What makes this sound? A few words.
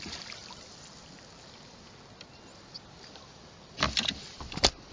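fish splash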